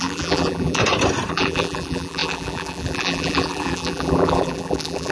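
JCB 3CX backhoe loader digging: the diesel engine running under load while the backhoe arm and bucket clank and knock in the soil, several times, with a brief steady whine around two and a half seconds in.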